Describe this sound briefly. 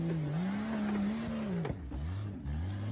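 Tube-frame off-road buggy's engine revving hard, its pitch rising and falling with the throttle as the tires spin on loose dirt.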